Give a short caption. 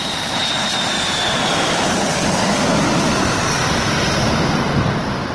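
Boeing 767-400ER on final approach, its jet engines making a steady, even noise, mixed with road traffic.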